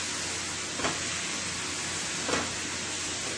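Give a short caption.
Sliced bell peppers, carrots and onion sizzling steadily in a stainless steel skillet as they are stir-fried, with a few knocks of the spatula against the pan.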